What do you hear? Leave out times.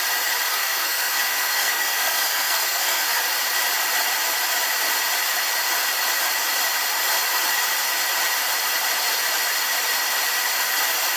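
Vapor blaster nozzle spraying a water-and-80-grit-garnet slurry onto a stainless steel tumbler at 20 psi, a steady hiss.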